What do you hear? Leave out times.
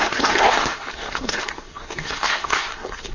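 Shallow muddy water and mud sloshing and splashing as a person wades and kneels in a drained rice-field ditch, groping by hand for fish: irregular splashes and squelches.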